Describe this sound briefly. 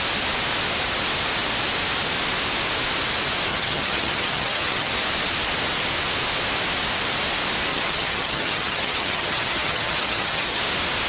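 Loud, steady static hiss, unchanging throughout, with no engine beat, pitch or separate event standing out of it.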